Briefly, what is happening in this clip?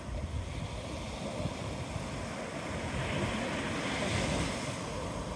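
Ocean surf breaking on the beach.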